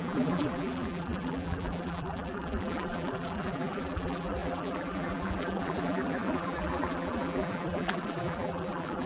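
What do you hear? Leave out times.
Steady outdoor harbour ambience: wind noise and lapping seawater, with a few faint, brief high chirps.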